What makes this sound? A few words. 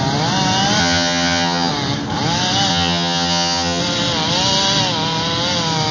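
chainsaw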